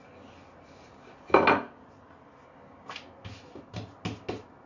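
Wooden rolling pin knocking against a stone-effect countertop while dough is rolled out and handled. One heavier thud comes about one and a half seconds in, then a quick run of about six light knocks near the end.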